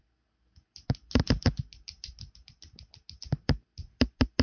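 Small plastic Roblox toy figures and their toy knives clicking and knocking together in a fast, irregular run, as in a mock sword fight, with a few sharper knocks about a second in and a cluster near the end.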